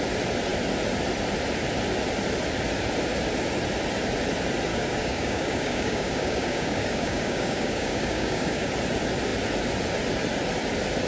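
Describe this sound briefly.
Steady, even noise like white or pink noise for soothing a baby to sleep, a constant hiss from deep to high with no changes or events.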